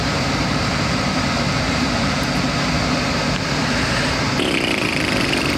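A small engine drones steadily. About four and a half seconds in, a higher, rising whine joins it.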